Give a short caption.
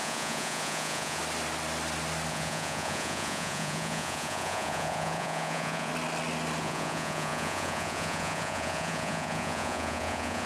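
Engine of a heavily laden wooden sand boat running steadily as the boat approaches and passes close by, with a steady hum over the rush of churning wake water. Both grow louder as it nears.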